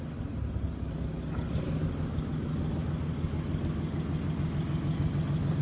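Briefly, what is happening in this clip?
A 1988 Nissan Pathfinder's engine pulls the truck through deep water.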